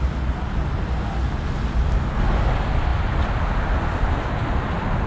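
Steady city street traffic noise on wet roads: a low rumble with a hiss of tyres and wind above it.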